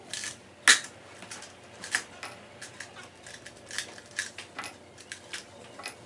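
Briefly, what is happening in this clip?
Small hard-coated candies clicking and clattering against glass jars and a plastic cup as they are handled and dropped in, in irregular scattered clusters of sharp clicks.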